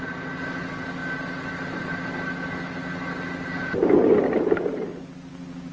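Steady mechanical hum with a faint high whine on an old film soundtrack. About three and a half seconds in, a louder, rough burst lasts about a second, and the high whine cuts off as it starts.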